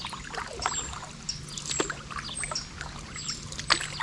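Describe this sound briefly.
Paddle strokes in calm river water around a stand-up paddle board: irregular drips, small splashes and light knocks.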